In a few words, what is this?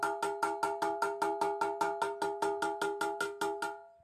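hammer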